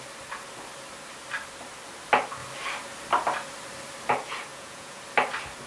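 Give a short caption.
Kitchen knife knocking on a wooden cutting board while dicing a boiled potato.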